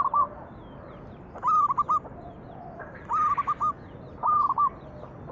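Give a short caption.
Zebra dove (perkutut) cooing.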